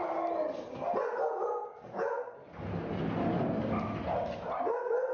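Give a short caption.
A dog barking and whining over and over.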